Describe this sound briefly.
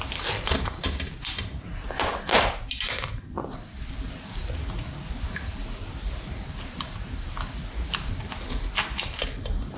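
Light clicks and taps of small resistors being handled and pushed into the through holes of a circuit board.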